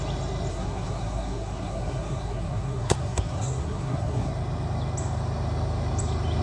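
Diesel locomotive engines of an approaching loaded CSX coal train: a low, steady rumble growing slowly louder. A short high chirp recurs every second or so, and two sharp clicks come about halfway through.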